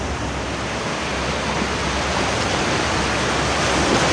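Shallow sea surf washing up over flat wet sand at the waterline: a steady rushing hiss of foaming water that grows a little louder toward the end.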